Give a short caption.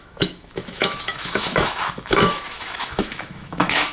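Small metal bolts clinking and knocking as they are handled and set into the bolt holes of a three-piece wheel rim: a dozen or so irregular clinks, some ringing briefly.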